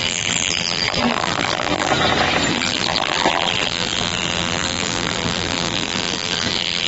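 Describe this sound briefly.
Woodland songbirds singing.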